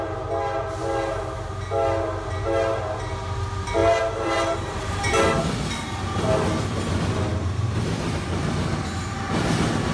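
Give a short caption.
A CSX freight train's diesel locomotive air horn sounding a series of chord blasts, under the low rumble of the diesel engines.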